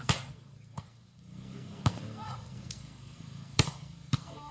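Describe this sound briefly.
A volleyball being struck by players' hands and forearms in a rally: sharp slaps, about eight of them at uneven intervals.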